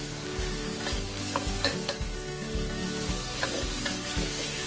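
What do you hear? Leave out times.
Pork and shallots sizzling in hot oil in a stainless steel wok while a metal spatula stirs and scrapes them.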